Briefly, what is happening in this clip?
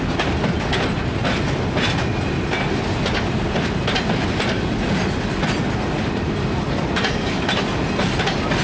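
Freight train's boxcars and tank cars rolling past, a steady rumble with the wheels clicking over the rail joints.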